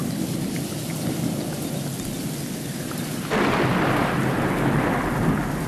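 Thunderstorm: steady rain with a low rumble, then a sudden clap of thunder about three and a half seconds in that rolls on and slowly fades.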